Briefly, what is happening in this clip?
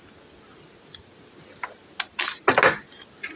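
Small screwdriver working the screws of a toy train wagon's plastic chassis: irregular clicks, ticks and scrapes of plastic and metal being handled.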